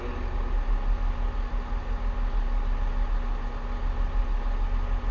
Bagnall Way, Reading, UK - Reading Railway Station
Early morning meditation at the eastern end of Reading railway station whilst waiting for a train. The ticking over of the train engine behind me masks more distant sounds, interrupted by male and automated female announcements, the metallic chirping and ringing of rails as a freight train slowly passes, pressure bursts and doors opening and closing. (Tascam DR-05 with binaural PM-01s)
6 October, 06:52